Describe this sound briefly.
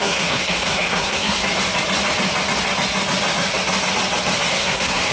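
Darjeeling Himalayan Railway B class steam locomotive at close range: a loud, steady mechanical running with a fast, even pulse over a low hum, unchanged throughout.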